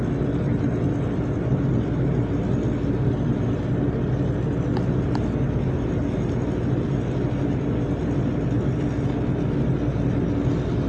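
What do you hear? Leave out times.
Steady low drone of a ship's engines and machinery under way, with a few constant low hums under a wash of wind and sea noise.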